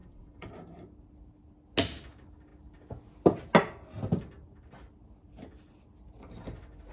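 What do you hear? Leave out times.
Steel hammer blows and metal clinks at the bearing end of a Chrysler 8 3/4 drive axle shaft as the old bearing is worked off: irregular sharp strikes.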